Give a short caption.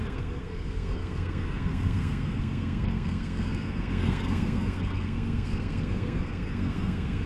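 A Yamaha motorcycle's engine running while the bike is ridden at a steady pace, its pitch rising and falling gently as the throttle changes.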